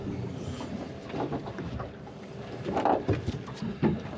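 Wind and water noise on an open boat at sea, with scattered small knocks and rustles of handling and a brief louder sound about two and a half seconds in.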